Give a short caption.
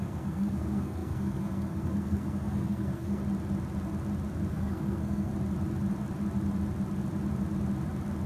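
A steady low hum that stays unchanged throughout.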